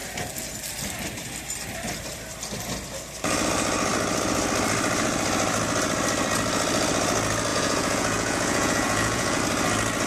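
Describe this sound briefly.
A tractor-drawn square baler working through wheat stubble.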